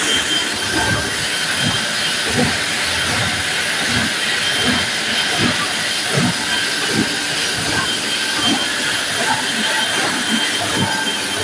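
Heidelberg sheet-fed offset printing press running: a steady hiss of air with a regular clunk of the machine's cycle, a little more than once a second.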